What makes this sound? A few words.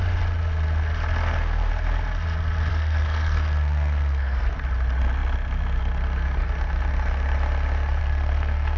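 kart engine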